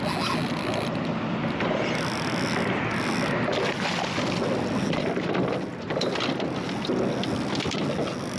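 Fishing reel being worked, a steady mechanical clicking noise, broken from about three to eight seconds in by a run of sharp, loud knocks and clatters.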